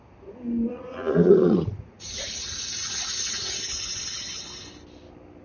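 Male lion roaring: two deep, moaning roars close together, about half a second in. A harsh, high hissing sound then cuts in suddenly and runs for about three seconds before fading.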